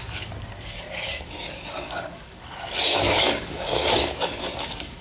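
A person slurping instant noodles from a paper cup with chopsticks: soft clicks and rustles, then two loud hissing slurps about three and four seconds in.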